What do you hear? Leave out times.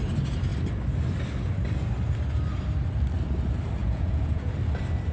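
Freight train of boxcars, covered hoppers, a tank car and gondolas rolling past.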